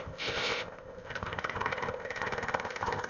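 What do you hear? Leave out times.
Wood lathe spinning a large bark-covered wood blank while a hand gouge cuts into it: a steady motor hum under rough scraping cutting noise.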